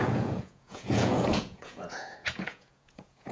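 Heavy carpet-covered cargo drawer sliding on its rollers, with clicks and clunks from its metal latch handle: a sharp click, then two rushing slides and a few smaller clicks.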